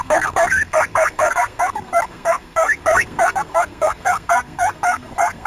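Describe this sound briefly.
Guinea pig squeaking.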